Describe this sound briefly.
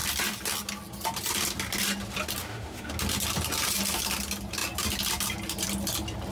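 Twin-shaft industrial shredder chewing through a black-framed white panel and its fragments: rapid cracking and clattering of breaking pieces over a steady motor hum.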